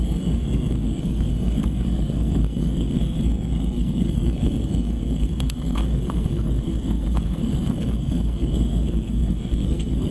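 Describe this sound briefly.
Steady low roar inside the cabin of a Boeing 737-200 Advanced in flight during the descent: the airliner's JT8D turbofan engines and the airflow over the fuselage, heard through the cabin.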